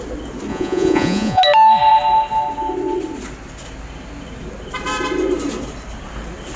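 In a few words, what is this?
pigeon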